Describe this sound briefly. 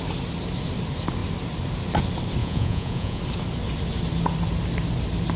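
Tennis ball struck by rackets in a rally: short sharp pops.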